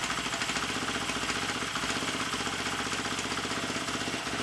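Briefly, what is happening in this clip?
Husqvarna FE 366 (an FE 350 bored out) single-cylinder four-stroke dirt bike engine idling steadily on its first run after a complete rebuild.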